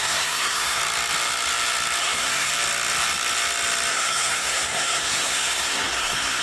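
Two Ryobi brushless cordless impact drivers hammering together at a steady pitch, set to impact mode 3, as they drive 8-inch timber screws into a wooden beam.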